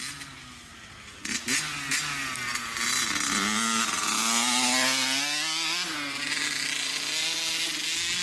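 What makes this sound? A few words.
dirt bike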